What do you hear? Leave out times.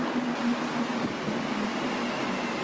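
Montreal Metro Azur (MPM-10) rubber-tyred train running into the station along the platform.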